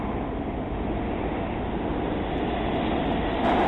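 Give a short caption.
R142/R142A New York City subway express train approaching through the tunnel and running through the station without stopping, a steady rumble of wheels on rail that grows louder as it nears and stays loud as the cars pass.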